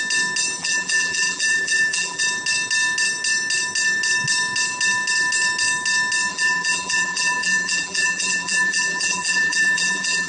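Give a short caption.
Level crossing warning bell ringing in rapid, even strokes.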